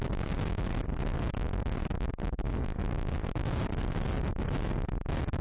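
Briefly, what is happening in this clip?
Wind buffeting the microphone of a camera on a moving bicycle: a loud, steady rush with a deep rumble.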